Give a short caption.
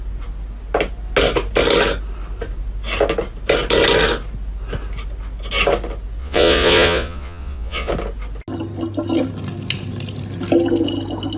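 Stainless steel bowls scraping and clattering on a wooden floor in irregular bursts.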